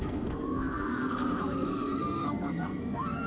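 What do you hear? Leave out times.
Riders screaming and yelling on a B&M dive coaster as the train drops and runs its course, over a heavy rush of wind and train rumble on the on-ride camera's microphone.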